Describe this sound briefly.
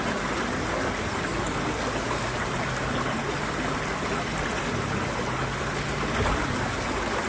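Steady rushing of flowing water, even and unbroken.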